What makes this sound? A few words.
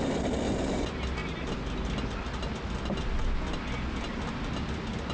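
gas stove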